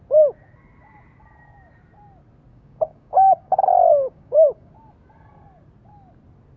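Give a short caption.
Male spotted dove giving its fighting challenge coo, the call used to provoke wild males.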